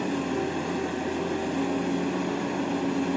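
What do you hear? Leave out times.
Kobelco hydraulic crawler excavator's diesel engine running steadily.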